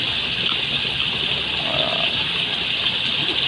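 Steady rushing of water pouring into the river from an outlet, a constant hiss, with a single small click about half a second in.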